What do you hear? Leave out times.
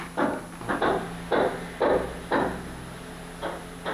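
Hands handling a plastic modular motorcycle helmet on a table: irregular taps, knocks and clicks from the shell and visor as it is turned and touched.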